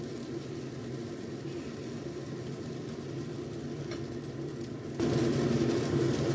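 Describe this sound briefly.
Beef and water cooking in a wok over a gas stove flame.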